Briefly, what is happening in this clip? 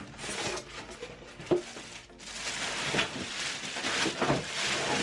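Plastic packaging crinkling and rustling as packing material is pulled out of a cardboard box.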